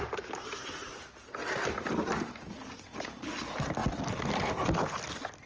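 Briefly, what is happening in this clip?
A long cardboard shipping box being opened and handled by hand: irregular scraping, tapping and rustling of cardboard and the plastic wrap inside.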